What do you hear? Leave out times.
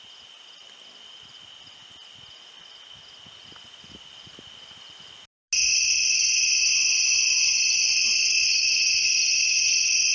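Night insect chorus of crickets.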